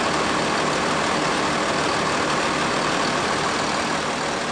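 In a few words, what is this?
truck engine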